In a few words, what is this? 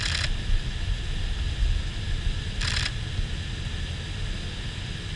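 camera shutter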